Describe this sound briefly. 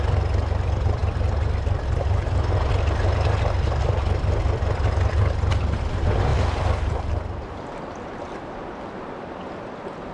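Wind buffeting the microphone with a heavy low rumble over a rushing hiss of wind and river water on an open boat.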